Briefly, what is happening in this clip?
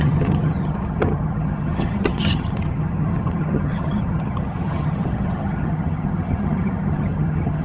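Water lapping and sloshing against a plastic kayak hull, with scattered light knocks and clicks from fishing gear being handled, over a steady low hum.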